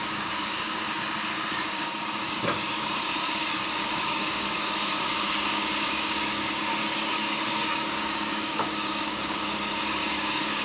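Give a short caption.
Vertical band sawmill running steadily while its blade cuts a hard acacia log.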